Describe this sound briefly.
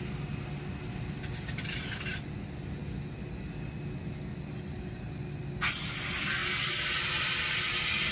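Angle grinder grinding a steel pipe joint.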